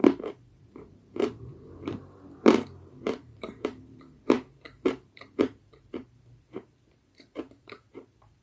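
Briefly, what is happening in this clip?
A chunk of Kramatorsk natural chalk bitten and chewed.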